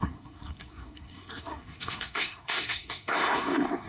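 Spicy instant noodles being slurped into the mouth: a few short slurps about halfway in, then one longer slurp near the end.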